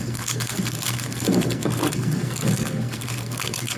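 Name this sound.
Rubik's cube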